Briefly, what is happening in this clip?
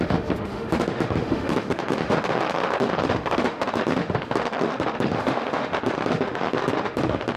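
Aerial fireworks going off in a dense, unbroken barrage.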